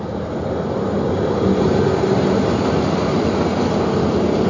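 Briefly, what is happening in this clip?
Class 90 electric locomotive approaching and passing close by at slow speed, its motors and cooling fans giving a steady hum.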